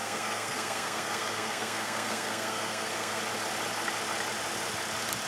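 Large engine idling steadily, a constant low hum under a wash of noise; the low part of the hum drops away near the end.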